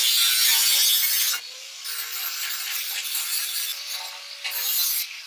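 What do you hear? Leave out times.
Angle grinder with a cutting disc cutting through the rusted steel edge of a shovel blade along a marked line, throwing sparks.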